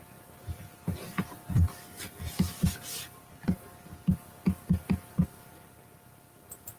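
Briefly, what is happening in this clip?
A series of short, dull knocks and taps.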